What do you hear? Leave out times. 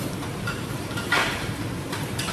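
Metal spatulas scraping and spreading chocolate sauce over ice cream base on a steel cold plate.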